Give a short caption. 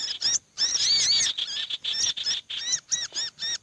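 A bird-lure recording layering the noisy, agitated distress and alarm calls of several small songbirds, including a sunbird and a black-naped monarch, meant to draw wary small birds down.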